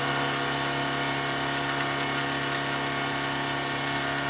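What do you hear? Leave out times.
Milling machine spindle running and an end mill cutting a metal soft-jaw blank at about 2100 rpm, a steady machining hum made of several even tones.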